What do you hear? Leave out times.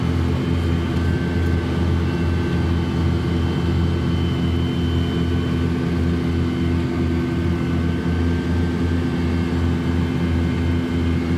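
Engine of a Caterpillar tracked asphalt paver running steadily up close, a loud even hum at a constant pitch.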